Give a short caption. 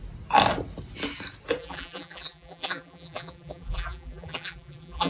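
Person chewing soft, slightly moist chunks of baked cornstarch brick close to the microphone: a quiet string of irregular short mouth clicks and soft crunches.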